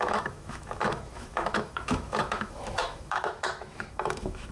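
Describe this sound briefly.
Hard plastic hoverboard shell being pressed and handled.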